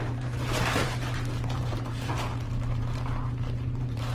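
Fabric plush dog toys rustling and crinkling as a French bulldog grabs and mouths them, with the loudest scuffle about a second in. A steady low hum runs underneath.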